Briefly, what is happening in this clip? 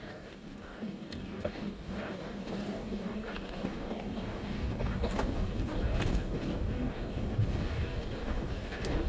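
Mountain bike being ridden on a dirt trail.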